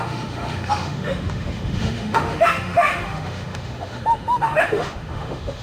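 A dog barking in short yips, several times at irregular intervals.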